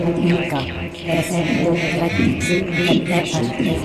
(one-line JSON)
{"title": "La Friche - Forge - Echo - BMZGD", "date": "2012-05-27 18:14:00", "latitude": "49.28", "longitude": "4.02", "altitude": "83", "timezone": "Europe/Paris"}